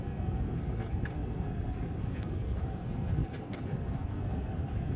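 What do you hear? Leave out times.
Metal tools clinking and tapping as two adjustable wrenches work the brass flare fitting of a thermostatic expansion valve being tightened.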